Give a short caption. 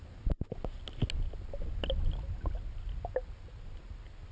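Underwater sound heard through a submerged action camera's microphone: water rumbling and gurgling around the camera as the swimmer moves, with many sharp clicks.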